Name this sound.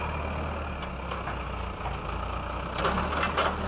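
backhoe loader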